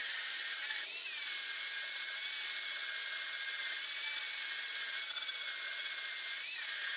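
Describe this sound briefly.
Electric grinder grinding down the weld along the edge of a welded metal clutch cover.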